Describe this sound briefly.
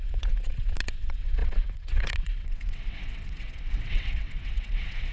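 Mountain bike riding down a wet, muddy trail: wind buffets the camera microphone with a heavy low rumble, while the bike and its tyres rattle and click over the ground.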